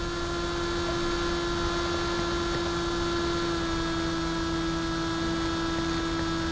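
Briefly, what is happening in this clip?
Electric motor and propeller of a foam FPV plane in flight, heard from the camera on board: a steady, even-pitched whine over a steady hiss of airflow.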